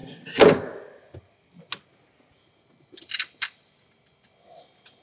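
A replacement 16-volt lithium-ion battery set down into its tray under the bonnet: a knock, then a single loud thump about half a second in as it seats. A few light clicks of handling follow around the middle.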